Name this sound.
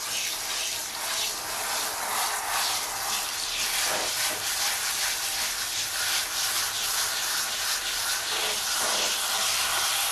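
shower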